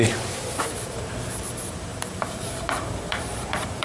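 Chalk writing on a blackboard: a run of short, sharp taps and strokes as the chalk hits and leaves the board.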